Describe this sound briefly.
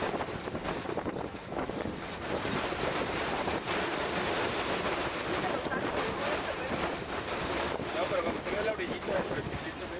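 Loud, steady rush of wind buffeting the microphone over the running and rattling of a truck on a rough dirt road, heard from its open-sided cargo bed, with frequent small jolts.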